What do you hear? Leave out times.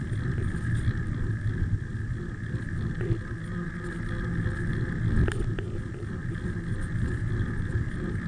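Steady rumble of wind buffeting a handlebar-mounted camera's microphone and bicycle tyres rolling fast on a paved road on a downhill run, with a couple of brief knocks from bumps in the road.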